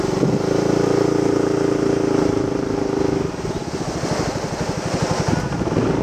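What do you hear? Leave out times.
A steady insect drone.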